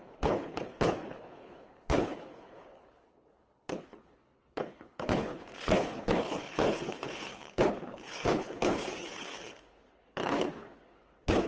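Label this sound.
fireworks cake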